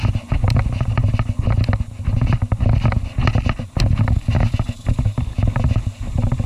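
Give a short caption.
Low rumble and dense, irregular knocks on the microphone of a body-worn GoPro Hero 4 Silver as its wearer walks a dirt trail: the camera being jostled and rubbed with each step.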